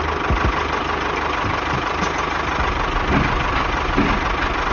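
An engine running steadily at idle, with an even, unchanging sound.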